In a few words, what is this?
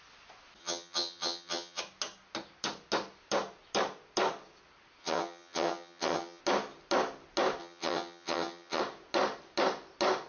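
hammer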